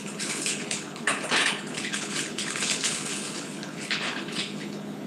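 Scissors snipping and a sheet of tiny hearts crinkling as one heart is cut out and handled, with a louder crinkle about one and a half seconds in.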